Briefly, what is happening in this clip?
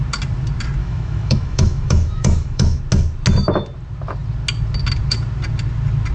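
Ball-peen hammer tapping metal-on-metal on a steel shaft in a T-90 transmission's cast-iron case, driving out the retainer plate that holds the reverse idler gear.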